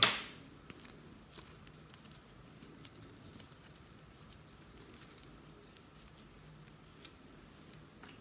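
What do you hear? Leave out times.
Slime and soft plastic slime tubs being squeezed and handled: scattered crinkly clicks and crunches.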